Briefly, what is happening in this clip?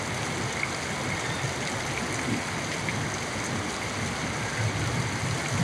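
Steady outdoor ambience.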